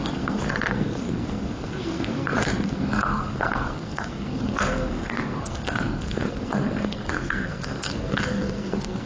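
Puppy gnawing on a bone: irregular sharp cracks and crunches of teeth on bone, a few each second, with wet chewing between them.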